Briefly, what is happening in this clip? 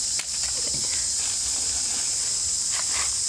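Steady high-pitched drone of insects in the surrounding forest, with scattered light rustles and clicks from dry leaf litter.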